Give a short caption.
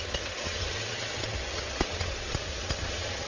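Sauce sizzling steadily in a hot skillet of shredded cabbage as it is stirred.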